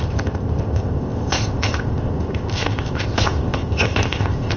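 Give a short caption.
Clear plastic protective film being peeled and pulled off a new smartphone.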